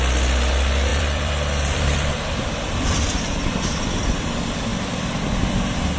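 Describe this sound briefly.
Mahindra 475 DI tractor's diesel engine working hard under the heavy load of a fully loaded trolley.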